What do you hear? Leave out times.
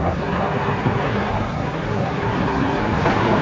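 Seashore ambience: small waves washing against the rocks and wind on the camcorder microphone, over a steady low hum.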